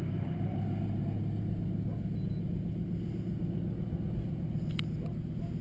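DC-3's twin radial engines droning steadily in the distance, a low even drone, with a short sharp click about five seconds in.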